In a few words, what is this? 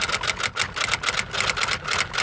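typewriter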